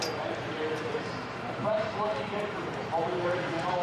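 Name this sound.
voices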